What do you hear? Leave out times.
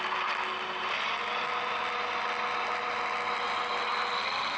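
Sound decoder in a Roco HO-scale X2800 diesel railcar playing its recorded diesel engine sound as the railcar pulls away.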